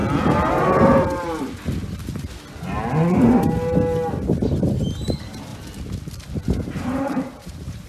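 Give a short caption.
Herd of cows mooing again and again, often several calling at once, with low and higher-pitched moos that rise and fall.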